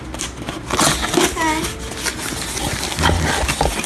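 Cardboard box flaps being pulled apart along a freshly slit tape seam, with a few sharp rips and scrapes of cardboard, the loudest about one and a half seconds in. A short child's voice follows just after.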